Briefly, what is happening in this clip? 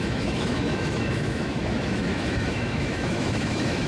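Double-stack intermodal freight train's wagons rolling steadily past, with a continuous noise of wheels on rail and several steady high-pitched tones over it.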